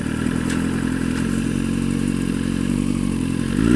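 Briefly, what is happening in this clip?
Suzuki GSX-R sportbike's inline-four engine running under the rider.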